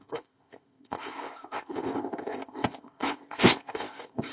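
Scissors scraping and snipping at the seal of a cardboard box, with the box rubbing and knocking on a wooden table: irregular scratching broken by several sharp clicks, the loudest about three and a half seconds in. The scissors are struggling to cut the box open.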